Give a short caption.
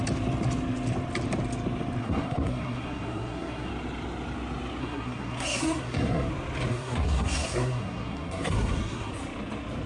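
Mack LR garbage truck's engine running steadily, its pitch rising and falling at times, with many sharp bangs and thumps of recycling carts being handled and dumped into the Curotto-Can front carry can.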